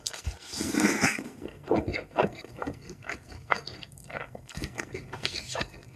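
Close-miked mouth sounds of instant noodles being eaten: a noisy slurp of a mouthful about half a second in, then wet chewing with many small sharp smacks and clicks.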